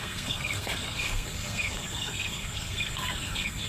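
Birds chirping all through, many short repeated calls, with a single knife tap on a wooden cutting board just under a second in.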